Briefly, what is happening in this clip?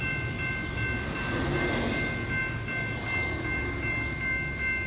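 A BNSF freight train rolling past, with a steady low rumble and wheel clicks over the rail joints early on. A steady high whine of three pitches sits over it for most of the time.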